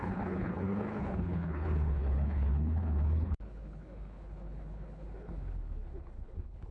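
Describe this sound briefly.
UAZ 4x4 engine revving under load as it drives through mud close by.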